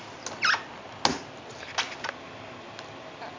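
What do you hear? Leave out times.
A baby's hands slapping and banging on the keyboard and palm rest of a white plastic laptop: irregular clattering taps, some single and some in quick runs.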